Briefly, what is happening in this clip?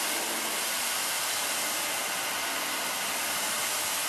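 Nine-head slab polishing machine running.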